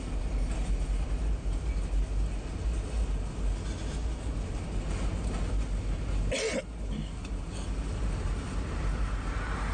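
Freight cars of a manifest train, covered hoppers and a tank car, rolling past close by with a steady, loud, low rumble of wheels on rail. A brief sharp noise cuts through about six and a half seconds in.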